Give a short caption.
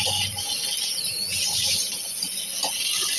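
Carrot strips and wood ear mushrooms sizzling faintly as they are stir-fried in a wok, with a metal spatula scraping and clicking against the pan now and then.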